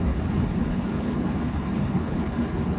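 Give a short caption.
Car interior.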